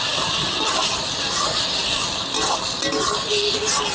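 Mushrooms frying in oil and masala in a metal kadai, a steady sizzle, while a metal spatula stirs and scrapes them against the pan, with a few sharper scrapes between about two and a half and three seconds in.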